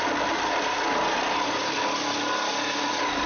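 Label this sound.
reciprocating saw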